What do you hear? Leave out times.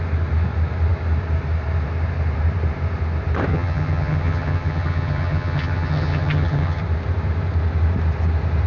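Approaching Norfolk Southern diesel freight locomotive: a steady low rumble that grows slowly louder.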